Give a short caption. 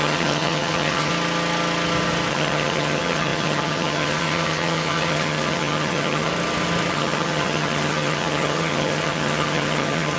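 Engine-driven inflator fan running steadily with an even, unchanging engine note, blowing cold air into a hot-air balloon envelope during cold inflation.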